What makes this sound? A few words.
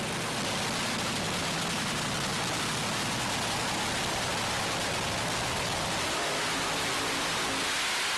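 drag car engine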